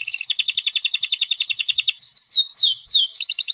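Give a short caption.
SMS notification tone played by a phone app.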